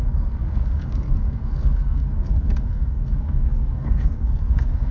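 Car interior noise while driving: a steady low rumble of engine and road, heard from inside the cabin, with a few faint clicks.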